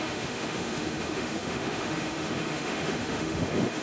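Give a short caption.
Sony Fireworks 'Thousands of Goldstar' ground fountain firework burning.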